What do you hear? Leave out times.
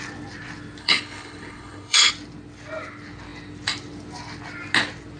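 Metal utensil clinking and scraping against a glass bowl while mashing cooked squash: five sharp clinks with soft scraping between them.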